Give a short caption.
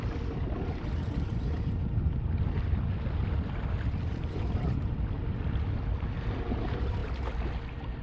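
Wind buffeting the microphone out on open water, a steady low rumble, with a faint steady hum beneath it.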